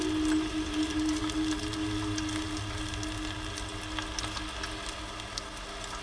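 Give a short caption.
Channel-catfish fish cakes deep-frying in a frying pan of oil: a faint steady sizzle with scattered small crackling pops.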